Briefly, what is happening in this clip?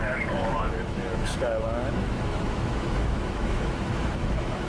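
Steady rumble and hum of an airport terminal.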